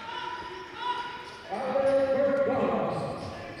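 Basketball game sounds in a gym: a ball bouncing on the court, then a stretch of shouting voices for about a second and a half in the middle.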